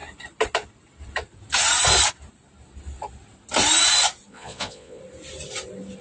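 Cordless drill-driver running in two short bursts of about half a second each, spinning out the screws of a flat-screen TV's plastic back cover. A few light clicks come before them.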